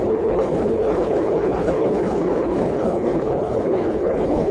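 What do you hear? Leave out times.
Interior ride sound of a 1938-built London Underground tube-stock carriage (Island Line Class 483) running along the track: a steady rumble of wheels on rail, with the clickety-clack of rail joints.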